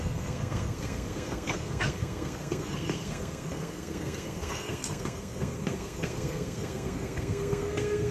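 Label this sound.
steam locomotive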